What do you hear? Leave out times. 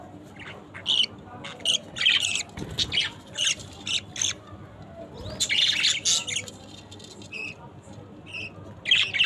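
Young budgerigars chirping and squawking.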